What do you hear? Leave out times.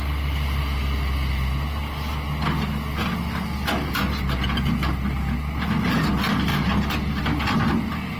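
Caterpillar 320 hydraulic excavator's diesel engine running steadily as it swings and digs, with scattered clanks and knocks from the bucket and boom working the mud.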